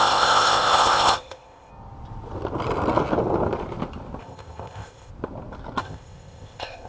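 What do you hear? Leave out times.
Battery-powered impact wrench hammering on a mower blade bolt under the deck.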